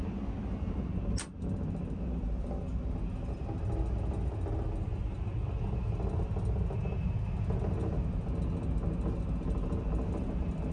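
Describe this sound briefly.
Steady low rumble and rush of a Shinkansen bullet train running, heard from inside the car.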